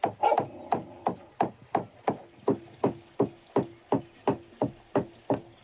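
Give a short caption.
A heavy cleaver chopping raw meat into mince on a wooden stump chopping block.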